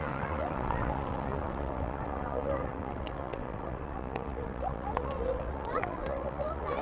Berlin: Vermessungspunkt Maybachufer / Bürknerstraße - Klangvermessung Kreuzkölln ::: 29.03.2011 ::: 10:15